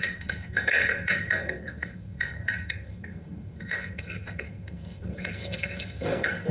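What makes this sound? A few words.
glass pot lid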